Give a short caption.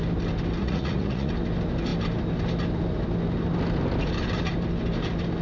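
Electric rack-railway train of the Schynige Platte Railway running steadily downhill, heard from the driver's cab: a constant hum from the drive over a low rumble, with occasional clicks from the wheels and track.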